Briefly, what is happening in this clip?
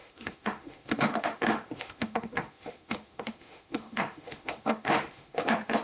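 Screwdriver tip of an old Soviet pocket knife turning a wood screw into a small wooden block.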